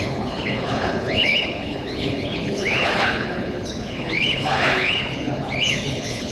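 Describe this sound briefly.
Many caged birds calling, among them cockatiels.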